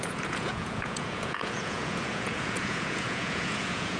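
Beach pebbles clacking together a few times as stones are handled and picked up from the shingle, the loudest click about one and a half seconds in, over a faint steady hiss.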